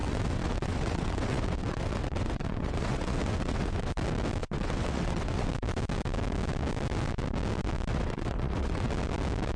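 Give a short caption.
Loud, unbroken roar of wind buffeting the microphone, mixed with the running vehicle's road noise, so loud that the recording is clipped throughout.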